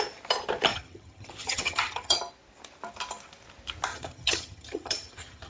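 Power tools clattering and clinking as they are shifted and lifted from a pile on the floor: an irregular run of hard knocks and metal clinks, one ringing briefly about two seconds in.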